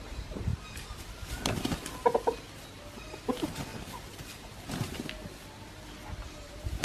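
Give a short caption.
Chickens clucking in short scattered calls.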